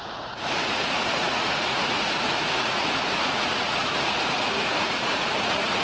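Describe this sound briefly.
Waterfall: a steady rush of water pouring over rock and splashing into the pool below.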